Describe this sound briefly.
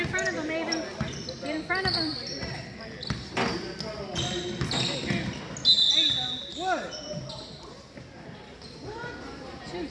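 Basketball bouncing on a hardwood gym floor amid players' and spectators' shouts, echoing in a large hall.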